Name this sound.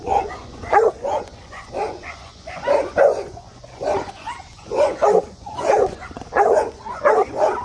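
dog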